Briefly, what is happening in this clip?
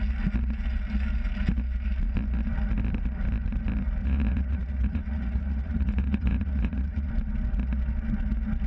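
Wind rushing over a GoPro camera on a track bicycle riding at speed, a steady low rumble mixed with the hum of tyres on a concrete velodrome track.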